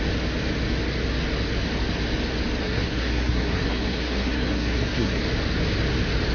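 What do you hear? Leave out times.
Audio presented as the Venera 14 lander's soil drill running on the surface of Venus: a steady mechanical hum with a few held tones under an even hiss, unchanging.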